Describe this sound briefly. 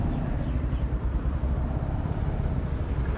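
Motorcycle engine running at low speed amid road traffic noise.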